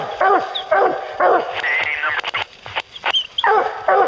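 A pack of hounds baying and barking treed at the foot of a tree, the bark of dogs holding a bear up the tree, which the hunter guesses is in a big white pine. The barks come about every half second, with a brief high whine and a short lull in the middle before they start again near the end.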